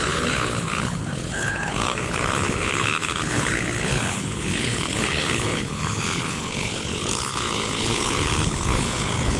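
Underbone motorcycles racing on a dirt motocross track, their small engines revving up and down as the riders work through the course.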